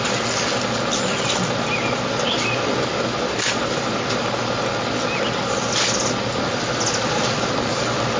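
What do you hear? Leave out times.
Hummingbirds giving short, high, thin squeaky chirps several times over a steady background hum, with a few sharp clicks.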